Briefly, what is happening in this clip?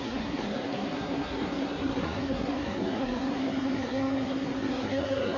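Steady electrical hum of a powered-up Doosan Z290SMY CNC turn-mill standing idle: a constant low drone with a fainter tone above it and an even rushing noise, unchanging throughout.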